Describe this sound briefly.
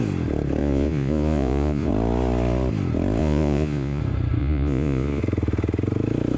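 Single-cylinder sport quad engine under riding load, its pitch rising and falling again and again as the throttle is opened and eased off.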